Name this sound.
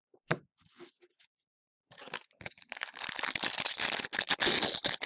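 card pack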